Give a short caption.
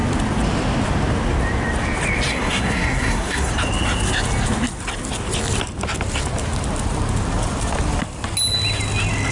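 Small terrier mutt giving a few short barks and yips as it plays with a ball, over a steady low outdoor rumble.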